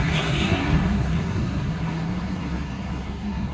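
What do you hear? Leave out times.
Road traffic: motor vehicle engines rumbling past.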